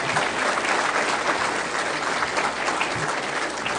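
Audience applauding, many hands clapping steadily and tapering slightly near the end.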